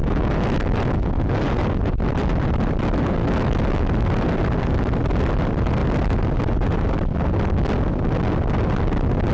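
Nor'easter wind blasting the microphone in a loud, steady rumble over heavy storm surf breaking and washing up the beach.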